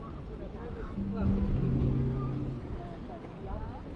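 A motor vehicle's engine hums steadily, loudest in the middle for about a second and a half, over street noise and faint distant voices.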